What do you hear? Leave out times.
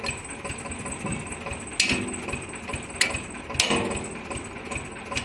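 Hammer blows on a steel cold chisel held against the steel boom of a Cat 424B backhoe.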